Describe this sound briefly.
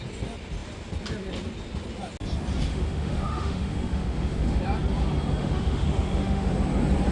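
Passenger train running on the rails, heard from aboard the coach.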